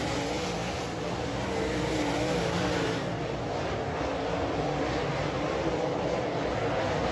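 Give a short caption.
Several dirt late model race cars' V8 engines running around a dirt oval.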